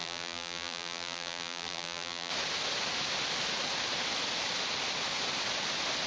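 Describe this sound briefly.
Steady, even rush of a small woodland waterfall, about a 20-foot drop, and the creek cascading over rocks below it, running high after days of rain.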